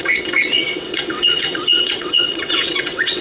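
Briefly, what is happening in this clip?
Several birds chirping and calling in quick succession: short repeated notes and fast down-sweeping chirps, over a steady low hum.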